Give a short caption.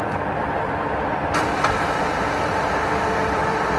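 TOS SUS 63 heavy lathe running, its geared drive giving a steady mechanical hum with several pitched whining tones.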